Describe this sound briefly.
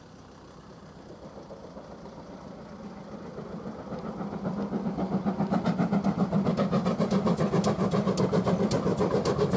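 GWR 'Small Prairie' 2-6-2T steam tank locomotive hauling a train of coaches across a viaduct.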